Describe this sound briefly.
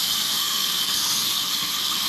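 Large sawmill band saw running steadily, its blade cutting through a log fed on a rail carriage: an even, high hissing whine.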